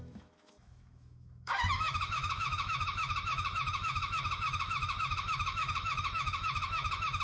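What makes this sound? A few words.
motorcycle starter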